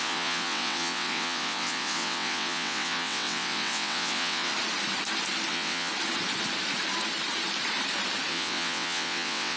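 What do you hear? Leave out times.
Heavy rain falling steadily on a paved garden patio and plants, with frequent sharp ticks and splashes of drops landing close by.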